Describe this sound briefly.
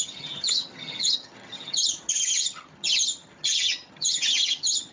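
A group of caged budgerigars chattering: many short, high-pitched chirps and squawks overlapping, almost without a break.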